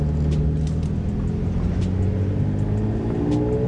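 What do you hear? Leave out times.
Vehicle engine and road noise heard from inside the cabin. The engine note rises gradually as the vehicle picks up speed.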